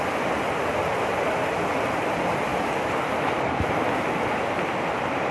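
Steady rushing of a waterfall and a swollen, fast stream churning over rocks.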